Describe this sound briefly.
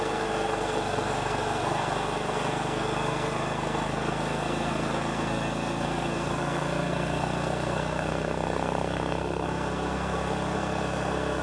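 Motorcycle engine running while riding in traffic, picked up by an external microphone mounted under the seat, so the engine comes through with little wind noise. The engine note rises and falls gently with the throttle.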